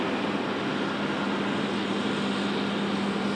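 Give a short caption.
Steady rushing noise of a fire-hose stream spraying onto a burning semi-truck, with the fire burning underneath.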